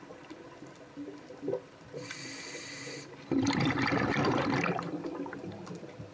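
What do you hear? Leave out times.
Scuba diver breathing through an open-circuit regulator underwater.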